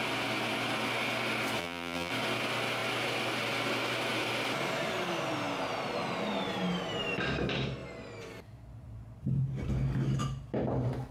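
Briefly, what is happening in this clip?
A handheld power tool running steadily while cutting wood.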